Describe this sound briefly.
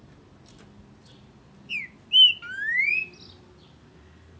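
Male green-winged saltator singing.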